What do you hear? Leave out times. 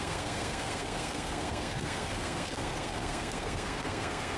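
Four-door Jeep Wrangler creeping slowly up a steel teeter-totter ramp, its engine faint under a steady outdoor hiss.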